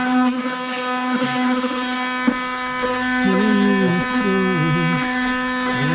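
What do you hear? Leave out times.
Milwaukee cordless oscillating multi-tool running with a steady buzz as its blade trims cured expanding foam along a timber door lining.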